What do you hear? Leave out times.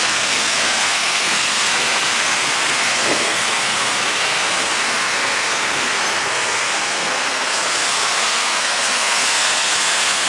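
Rain falling steadily: a continuous, even hiss.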